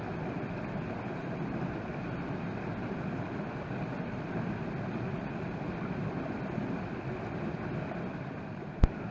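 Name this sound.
waterfall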